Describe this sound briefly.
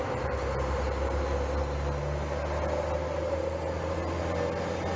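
NI Railways diesel multiple unit's underfloor engines running close by.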